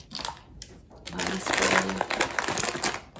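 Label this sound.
chip bag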